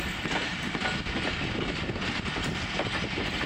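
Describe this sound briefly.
Pakistan Railways passenger coaches passing close by on the track, steady rolling noise of wheels on rail with a continuous clatter of clicks as the wheels cross the rail joints.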